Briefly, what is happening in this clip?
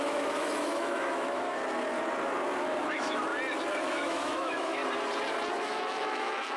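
Several dwarf race cars with motorcycle engines racing around the oval together, their high engine notes overlapping and rising and falling continuously as they accelerate, lift for the turns and pass by.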